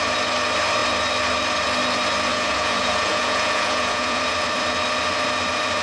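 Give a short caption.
Metal lathe running and turning aluminium round stock, a steady machine whine with several fixed tones.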